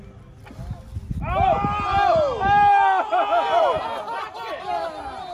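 Several men's voices laughing and calling out over one another, loudest about one and a half to two and a half seconds in, then dying down, in reaction to a mis-hit golf shot.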